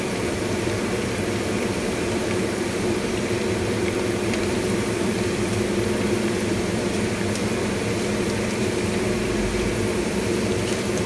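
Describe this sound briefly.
Battered pork chops deep-frying in hot oil in a wok, a steady bubbling sizzle over a steady hum.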